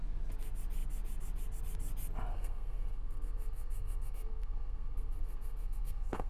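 Small balsa spar being sanded with a hand sanding block: short rapid rubbing strokes, about six a second, in three brief runs, trimming the piece to fit. A single sharp knock about two-thirds of the way in.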